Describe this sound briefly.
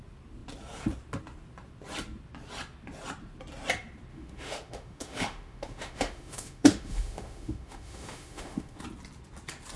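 Cardboard trading-card boxes and packs handled on a tabletop: a run of irregular taps and knocks with bursts of rustling.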